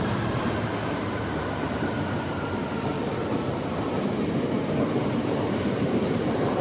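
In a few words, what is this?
freight train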